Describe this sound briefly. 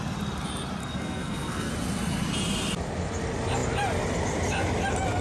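Highway traffic passing close by, a truck among it, as a steady rush of road noise.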